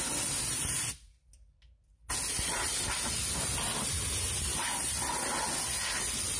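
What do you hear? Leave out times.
McCulloch 1385 steam cleaner's nozzle hissing steam onto a truck's floor, with a towel rubbing in the first part.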